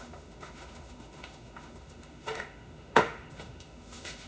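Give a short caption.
A handheld spice shaker being shaken over raw fish fillets in a small kitchen, making faint soft ticks and rustles.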